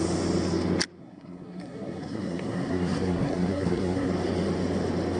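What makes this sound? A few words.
engine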